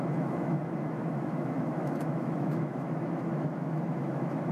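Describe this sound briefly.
Steady cabin noise of a jet airliner at cruising altitude: an even, unbroken rush of engine and airflow noise, mostly low and midrange.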